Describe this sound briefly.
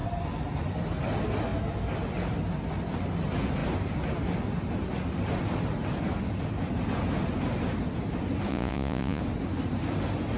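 Osaka Metro 30000 series subway train running past close by.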